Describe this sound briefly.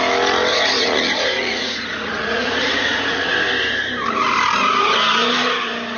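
A car's engine revving hard with tyres squealing as it drifts across the parking deck, the pitch rising and falling as the revs change.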